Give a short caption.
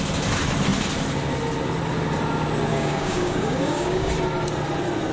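Cummins ISL-G natural-gas engine and Allison B-400R automatic transmission of an Orion VII NG CNG transit bus, heard from inside the passenger cabin as the bus drives. The engine's steady drone shifts in pitch a couple of times along the way.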